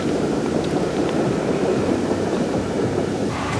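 Long freight train of car-carrier wagons rolling past, a steady rumble of wheels on rail. Shortly before the end the sound changes abruptly to a brighter, hissier noise.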